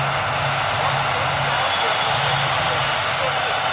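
Steady ballpark background noise during a televised game: an even rushing noise with a low hum under it, and no distinct events.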